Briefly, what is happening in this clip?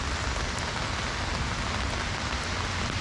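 Heavy rain falling steadily, with a low rumble underneath and two brief sharp ticks.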